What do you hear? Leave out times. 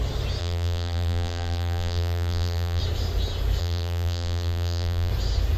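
Cicadas buzzing in a steady, high-pitched pulsing chorus over a steady low rumble.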